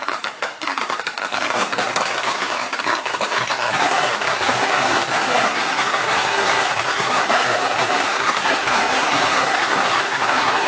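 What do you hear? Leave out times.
Strings of firecrackers going off in a loud, rapid, continuous crackle.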